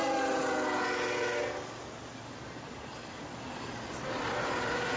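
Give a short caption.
A CSX freight locomotive's air horn sounds a multi-note chord as it passes.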